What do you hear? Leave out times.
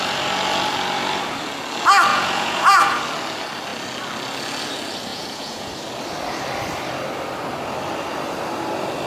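Outdoor ambience with a steady hum of distant road traffic.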